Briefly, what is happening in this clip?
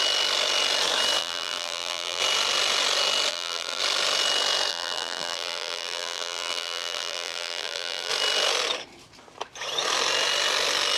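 EGO 56-volt cordless hedge trimmer running, its reciprocating blades cutting through shrub branches: a dense buzz with a steady high whine.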